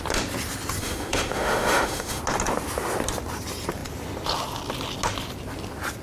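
Rubber hood-to-grille gasket seal being peeled off the plastic lock tabs of a grille: about five sharp clicks as it pops free of the tabs, the loudest just after the start, with scraping and rubbing between.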